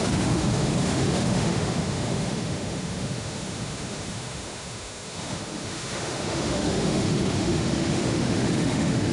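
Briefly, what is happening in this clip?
Ocean waves breaking and washing up a black sand beach, with wind buffeting the microphone.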